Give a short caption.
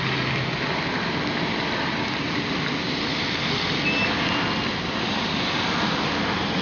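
Steady jet engine roar of an Airbus A319 airliner climbing away overhead.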